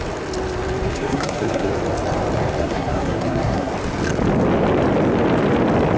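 Steady rush of wind on the microphone and tyre noise from a bicycle riding at about 25 km/h on an asphalt path. It gets louder about four seconds in.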